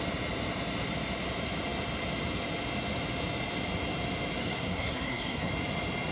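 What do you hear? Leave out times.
Honda Insight (third-generation i-MMD) hybrid drivetrain heard from inside the engine bay while cruising steadily in Hybrid Drive mode: the engine runs to drive the generator, under steady high-pitched electric whines from the motor and inverter.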